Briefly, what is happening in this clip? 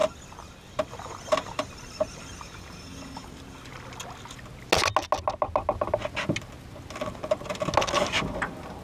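Landing a crappie on a spinning outfit: scattered clicks.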